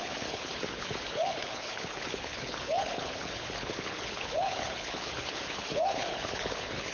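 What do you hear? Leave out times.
Steady rain falling.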